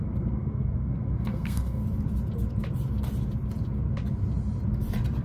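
Trading cards being handled: soft slides and a few light clicks as cards are pulled from a freshly opened booster pack and squared up, over a low steady hum.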